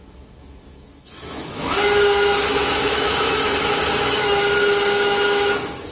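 ATM cash dispenser running as it counts out and delivers banknotes. About a second in it starts with a sudden onset, then whirs at a steady pitch for about four seconds before stopping.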